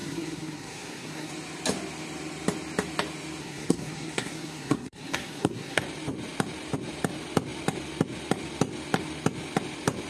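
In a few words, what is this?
hammer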